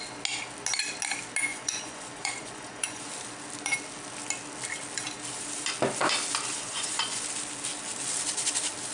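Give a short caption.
Metal spoon scraping thick chili seasoning paste out of a bowl and onto cubed radish, in irregular scrapes and taps with a few short ringing clinks against the bowl.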